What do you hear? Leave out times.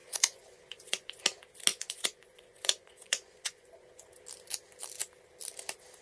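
Carving knife whittling a wooden handle by hand.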